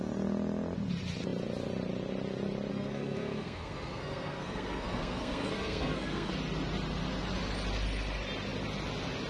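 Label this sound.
traffic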